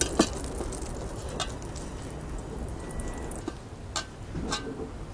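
A few sharp clinks and knocks of a metal spoon and a steel bowl of cooked taco meat being handled and scooped: two near the start, one a little later, and two more near the end.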